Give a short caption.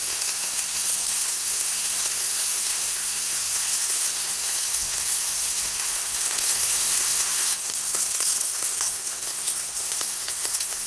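Dry-aged T-bone steaks sizzling in perforated aluminium grill trays on a grill.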